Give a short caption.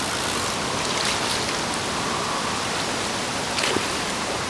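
Steady lakeside outdoor noise with a rustling, water-like hiss, broken by a few short sharp sounds.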